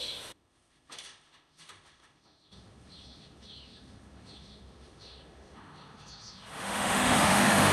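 Birds chirping faintly. About six and a half seconds in, a loud, steady helicopter engine-and-rotor noise takes over.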